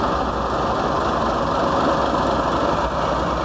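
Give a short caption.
Two JNR Class DD51 diesel-hydraulic locomotives coupled in tandem, their engines running under power as the train accelerates away from the platform.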